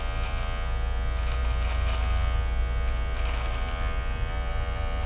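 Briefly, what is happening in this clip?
Electric beard trimmer buzzing steadily as it is run over the neck to trim in the beard neckline.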